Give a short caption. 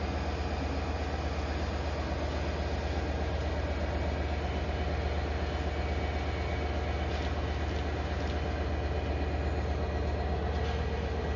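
Diesel multiple-unit trains running at the platform.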